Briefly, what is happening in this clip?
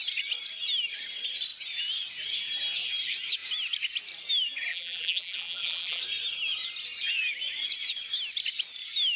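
Oriental magpie-robins singing in competition, many birds at once: a dense, continuous chorus of overlapping whistles, chirps and rapid trills.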